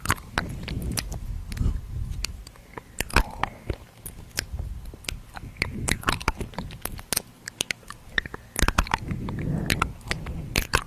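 Close-up ear-licking mouth sounds on a dummy-ear microphone: irregular wet clicks and smacks, a few in quick clusters, with soft low rumbles in between.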